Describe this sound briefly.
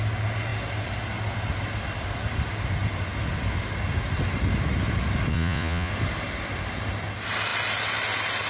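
Boeing 747-400's four jet engines: a loud low roar as the jumbo passes on its landing approach.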